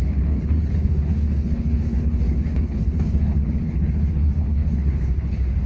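Car engine running at low speed with a steady deep rumble, heard from inside the car as it drives slowly.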